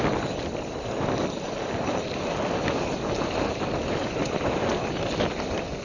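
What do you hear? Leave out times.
NS Bikes Soda mountain bike riding fast down a dirt trail: steady rush of knobby tyres on packed dirt and wind buffeting the camera microphone, with scattered short clicks from the bike.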